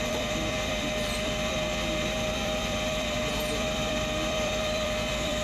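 Flatbed tow truck's engine and hydraulic winch running steadily, with a constant whine over the engine's rumble, as a wrecked car is winched up the tilted bed.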